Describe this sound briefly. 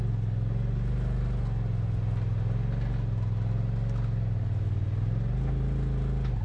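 Polaris RZR Turbo four-seater's turbocharged twin-cylinder engine running at low revs as the side-by-side rolls slowly along.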